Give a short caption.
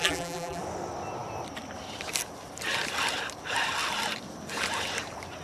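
A hooked bass being reeled in on a bent rod.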